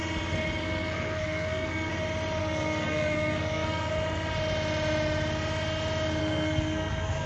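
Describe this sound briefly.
Small tractor-loader-backhoe's engine running steadily with a held drone as it moves a trailer-mounted cement mixer.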